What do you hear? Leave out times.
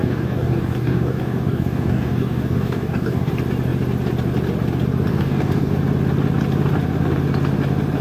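Small engine running steadily at an even speed as it pulls a low ride-on vehicle along a gravel trail, with a faint rattle over it.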